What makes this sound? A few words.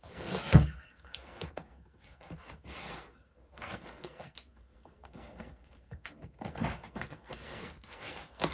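knife cutting tape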